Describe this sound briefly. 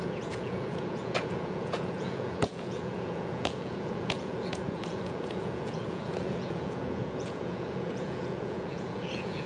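Twin-engine jet airliner passing low overhead, loud engine noise with pitch lines sliding downward as it goes by.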